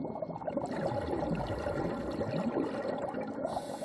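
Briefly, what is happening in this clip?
Scuba diver breathing through a regulator underwater.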